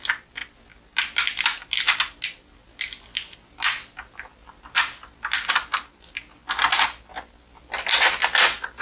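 Sticky rhinestone transfer tape being peeled slowly off a flock template, lifting the hotfix rhinestones: irregular crackles and small clicks.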